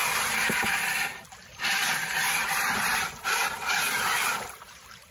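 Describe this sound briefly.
Radio-controlled car driving in short stop-start bursts through a shallow rocky creek and over its gravel bank. The motor whines and the tyres splash and scrape over stones, over the steady run of the creek water.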